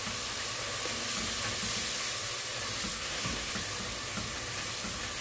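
Tomato-purée masala frying in oil in a metal pot, a steady sizzling hiss, with a spatula stirring through it as the masala is fried down.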